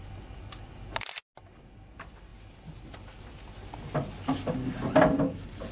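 Scattered camera shutter clicks over paper and folder handling as documents are signed and exchanged, the handling noise growing louder near the end.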